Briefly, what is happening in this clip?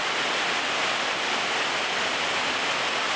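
Heavy rain pouring steadily onto garden foliage and ground: a dense, even hiss that does not let up.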